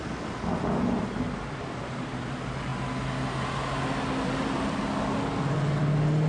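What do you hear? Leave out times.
Lamborghini Urus twin-turbo V8 engines accelerating in street traffic.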